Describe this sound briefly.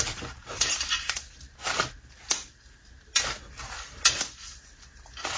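Slime being squished and poked by hand, making irregular clicks, crackles and small pops.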